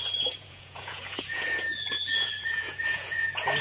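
Birds calling in swamp forest: a short, high, slightly falling whistle repeated about once a second, and from about a second and a half in a rapid series of evenly spaced notes, about four a second. A few faint knocks sound under the calls.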